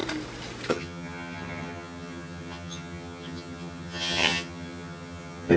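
Small clicks and a brief rustle at a kitchen table, over a steady low hum, then a glass set down on the table with a loud thump near the end.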